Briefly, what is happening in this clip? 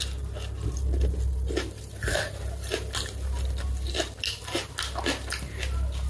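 A person chewing mouthfuls of chicken biryani eaten by hand, heard as irregular short clicks and smacks through the whole stretch.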